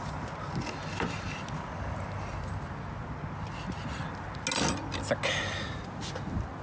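A chef's knife slicing through a lime and knocking on a wooden end-grain cutting board: a light knock about a second in and a loud one near five seconds, followed by a smaller one. The knife is one its user calls blunt.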